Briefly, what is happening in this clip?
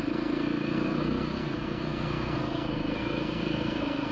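Dirt bike engine running under way on a trail, its pitch rising and falling with the throttle.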